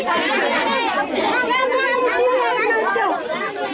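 A group of women talking over one another: steady overlapping chatter of several voices at once.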